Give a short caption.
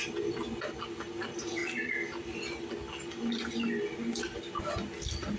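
A person eating crispy fried tahu bakso with rice: quiet chewing with scattered light clicks and taps of utensils on a plate, over a steady low hum.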